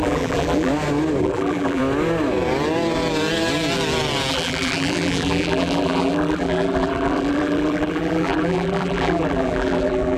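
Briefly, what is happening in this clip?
Racing motorcycle engines revving hard, their pitch climbing and dropping again and again over a steadier lower engine note.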